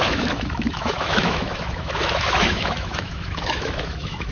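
Water lapping and splashing irregularly against the hull of a wooden boat as it moves through shallow wetland water, over a steady low rumble.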